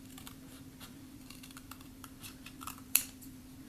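Ceramic-bladed safety scissors snipping through thick letterpress paper in a run of short, crisp cuts, with a sharper snip about three seconds in.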